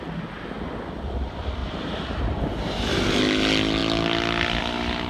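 Wind rumbling on the microphone, then about three seconds in a motor's hum comes up and holds, rising slightly in pitch.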